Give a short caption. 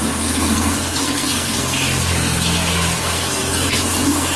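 Kitchen faucet running steadily, its water splashing over a split spiny lobster tail being rinsed in the sink.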